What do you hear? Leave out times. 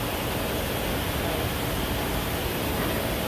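Steady noise of distillery machinery and air handling on the production floor.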